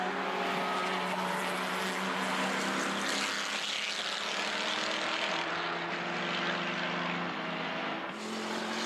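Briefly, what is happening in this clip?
Several race car engines at full throttle, rising in pitch and changing up through the gears again and again as the cars pass in turn and climb away.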